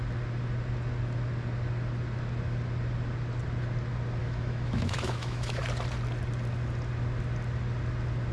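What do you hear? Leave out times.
Steady low drone of a fishing boat's motor running.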